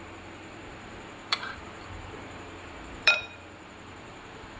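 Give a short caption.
A metal spoon clinking against a glass bowl while stirring a moist crumb mixture.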